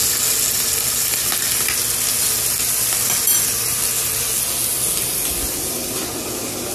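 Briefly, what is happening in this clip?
Sausage patties and turkey bacon sizzling on an electric griddle.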